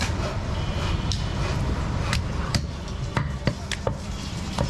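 Butcher's cleaver chopping goat meat on a wooden log chopping block: about eight sharp chops at uneven intervals.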